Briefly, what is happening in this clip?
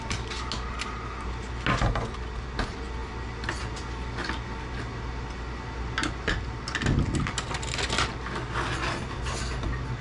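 Hand tools working parts off a CB radio circuit board: a run of irregular sharp clicks, snaps and metallic clinks as pliers grip, cut and pry components.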